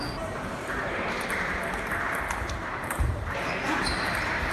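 Table tennis ball being struck by bats and bouncing on the table in a rally: a string of sharp, light clicks, with voices in the background of a large hall.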